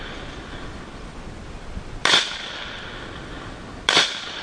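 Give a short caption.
Three rifle shots.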